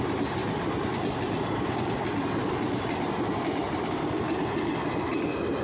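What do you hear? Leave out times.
ICF passenger coaches passing at speed, their wheels clattering hard over the rail joints in a steady clickety-clack, the 'cracking' track sound.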